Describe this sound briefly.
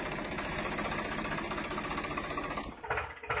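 Tractor engine idling and chugging, cut together from several takes with changes in tone.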